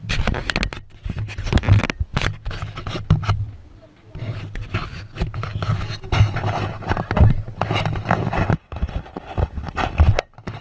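Action camera being handled and knocked against a pickup's roll bar: irregular close knocks, clicks and scrapes on the microphone, over a steady low hum.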